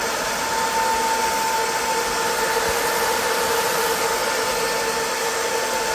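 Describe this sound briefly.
The cooling fan on top of a Longer 20-watt diode laser module runs continuously with no grille cover. It makes a steady whir with two steady tones in it, and a couple of faint ticks.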